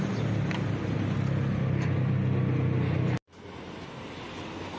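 A motor vehicle's engine running close by, a steady low hum, which stops abruptly about three and a half seconds in. Quieter street traffic noise follows.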